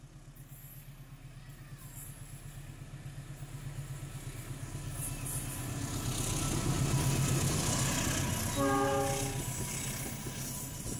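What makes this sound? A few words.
train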